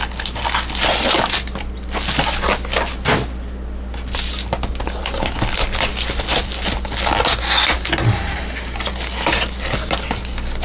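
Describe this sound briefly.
Plastic shrink wrap being torn and crinkled off a cardboard box of trading cards, and the box flap opened: irregular crinkling and tearing with sharp crackles scattered throughout.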